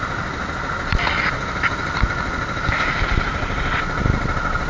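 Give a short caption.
Motorcycles moving at walking pace, their engines faint and steady.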